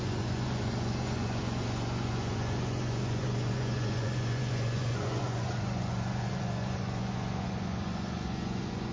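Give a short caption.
Air-cooled Briggs & Stratton Intek V-Twin engine of a Husqvarna R 214TC ride-on mower running steadily.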